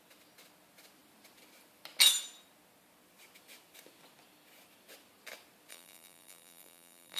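Kitchen knife shaving the peel off a yellow squash in soft, irregular scraping strokes, with two sharp clinks: a loud one about two seconds in and a softer one near the end.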